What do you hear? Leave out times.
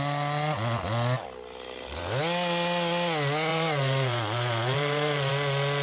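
Stihl MS 260 two-stroke chainsaw running at high throttle while cutting through a log, its engine pitch dipping and recovering again and again as the chain bites into the wood.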